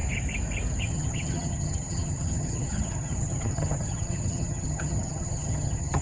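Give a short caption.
Crickets trilling in one steady, unbroken high-pitched drone, faint, over a low outdoor rumble.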